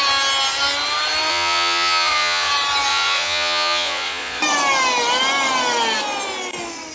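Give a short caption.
Handheld electric router cutting wood, its motor whine dipping and rising in pitch as the bit loads and unloads in the cut.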